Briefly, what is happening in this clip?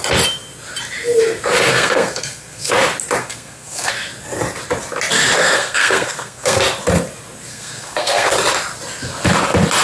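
Metal cake server scraping and clinking against an aluminium baking tray as a cake is cut into pieces and a slice is pried loose.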